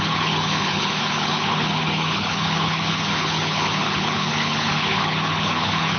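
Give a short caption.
A belt-driven abrasive wheel running with a steady motor hum while a stainless steel knife blade is ground against it, giving a continuous grinding hiss.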